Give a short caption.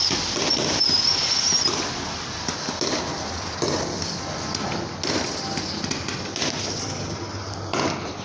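A fireworks display: a string of aerial shell bangs and crackling bursts, coming thick and fast.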